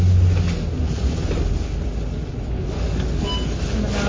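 Low, steady rumble of city traffic and a nearby bus engine, heavier in the first second and then easing, with a couple of brief higher tones near the end.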